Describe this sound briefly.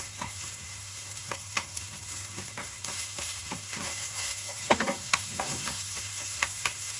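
Rice and scrambled egg sizzling as they are stir-fried in a nonstick frying pan, a wooden spatula scraping and tapping against the pan throughout.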